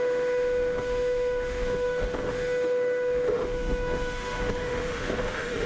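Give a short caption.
Comfyer 22.2 V cordless handheld vacuum running with a crevice nozzle: a steady motor whine over rushing air, the hiss of the airflow shifting as the nozzle is moved along the surfaces.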